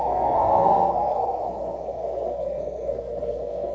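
Steady hiss and low hum of an old radio transcription recording, with no voice over it. The hiss swells slightly about a second in and then holds level.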